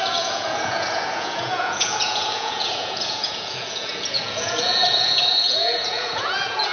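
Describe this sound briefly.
Basketball bouncing on a hardwood gym floor, the knocks echoing in a large hall, with players' voices. A brief high steady whistle tone sounds a few times.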